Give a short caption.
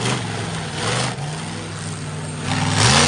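Monster truck's engine revving hard, its pitch climbing and falling again and again with the throttle.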